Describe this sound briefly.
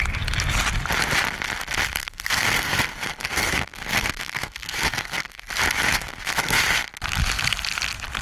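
Typhoon wind buffeting the microphone, with rain and sea spray pelting the camera as waves break over the sea wall.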